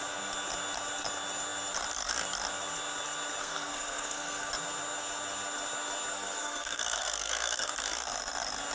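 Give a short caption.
Electric hand mixer running steadily, its beaters whipping cream in a stainless steel saucepan, with repeated bursts of rattling as the beaters knock against the side of the pan.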